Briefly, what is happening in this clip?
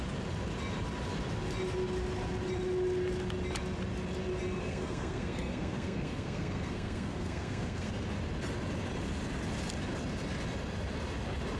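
Diesel freight train of EMD locomotives, an SW1500 and a GP9.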